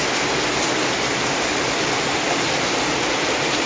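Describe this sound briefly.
Rain falling steadily, a continuous even hiss with no breaks.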